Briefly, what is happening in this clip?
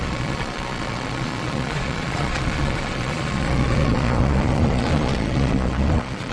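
Diesel engines of a backhoe loader and tractors running steadily.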